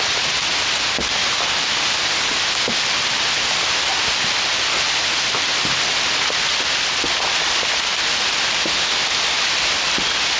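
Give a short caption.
Steady rain falling through the tree canopy, an even hiss, with single heavy drops landing close by as sharp irregular taps.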